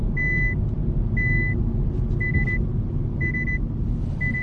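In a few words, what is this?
car warning chime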